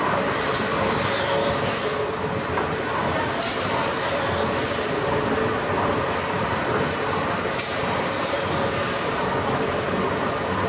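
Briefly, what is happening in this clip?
Triple-expansion steam pumping engine (the Sir William Prescott) running slowly, heard from among its moving rods and plungers.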